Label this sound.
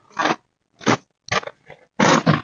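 footsteps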